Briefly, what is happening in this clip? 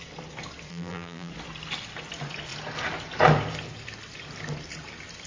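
Water running into the wash tub of a semi-automatic washing machine converted to fill automatically. A few short knocks sound over it.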